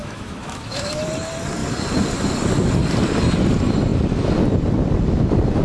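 High-voltage e-bike motor whine sinking and then, from about a second in, rising in pitch as the bike picks up speed, with a click as it begins. Wind rushing over the microphone grows louder as the speed rises.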